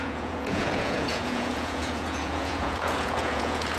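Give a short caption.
Demolition of a concrete high-rise: continuous clattering and crunching of falling concrete rubble over the steady low hum of heavy diesel machinery.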